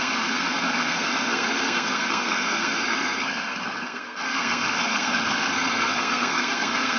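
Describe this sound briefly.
Food processor motor running steadily while olive oil is drizzled into the herb dressing through the feed tube to emulsify it.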